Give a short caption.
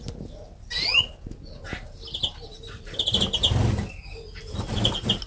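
Canaries in a flight aviary fluttering their wings and giving short high chirps, scattered irregularly.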